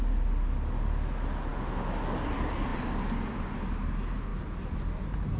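Road traffic noise: a motor vehicle passing close by, its low engine and tyre rumble loudest at the start and slowly fading under steady street noise.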